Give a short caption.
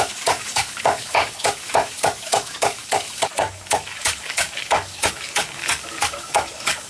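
A machete chopping leafy greens against a wooden block.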